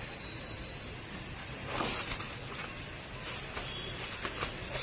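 Crickets chirping in a steady, high, fast-pulsing trill. One sharp thump about two seconds in, and a few faint scuffs later on.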